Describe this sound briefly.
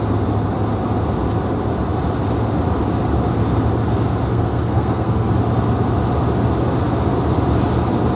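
Car running on the road, heard from inside the cabin.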